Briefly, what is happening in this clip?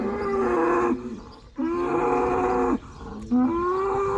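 Black bulls mooing in turn: about six long calls that rise and fall in pitch.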